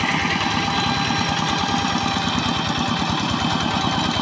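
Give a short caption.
Single-cylinder Yanmar TF diesel engine of a Quick TL800 two-wheel hand tractor running steadily under load as its cage wheels churn through flooded paddy mud.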